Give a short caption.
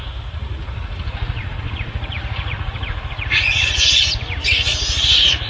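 Newborn macaque crying.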